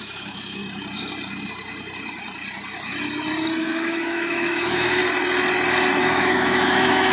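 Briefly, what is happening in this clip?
Swaraj 969 FE tractor's diesel engine running steadily under load while pulling a laser land leveler over dry soil.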